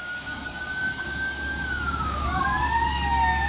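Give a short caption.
Several fire engine sirens wailing at once, their pitches rising and falling and crossing over each other.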